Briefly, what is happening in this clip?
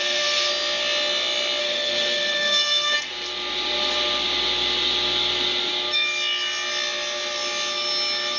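Table saw running with a steady whine while its blade cuts through wood, in a few separate stretches that change abruptly.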